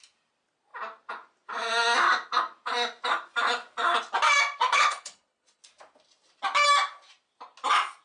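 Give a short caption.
Domestic hens cackling loudly, in several bouts of fast, repeated clucks with short pauses between them.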